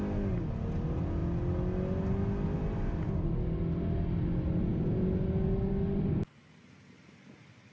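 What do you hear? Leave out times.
Honda Accord Sport's 2.0-litre turbocharged four-cylinder engine heard from inside the cabin, accelerating hard on a drag-strip run.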